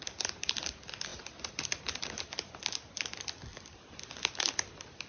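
Foil wrapper of a Pokémon booster pack crinkling in quick, irregular crackles as it is worked at and pulled, a pack that will not tear open.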